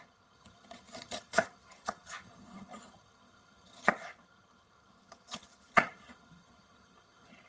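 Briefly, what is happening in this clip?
Kitchen knife chopping an onion on a wooden cutting board: irregular sharp knocks of the blade on the board.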